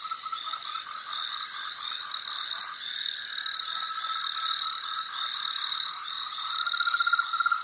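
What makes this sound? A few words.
frogs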